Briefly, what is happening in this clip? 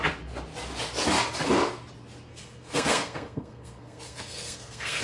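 Scattered knocks and clatter of wooden flooring planks being handled and set down on the floor, with a tape measure being handled.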